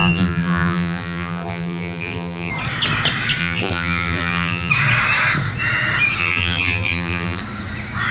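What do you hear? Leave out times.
Crows cawing repeatedly, in short patches of calls, with occasional twigs snapping underfoot.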